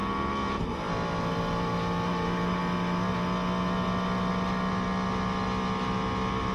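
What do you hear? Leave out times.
Koenigsegg Agera RS twin-turbo V8 heard inside the cabin, accelerating flat out from a standstill. The pitch climbs and drops back at each upshift, the shifts coming further apart as speed builds.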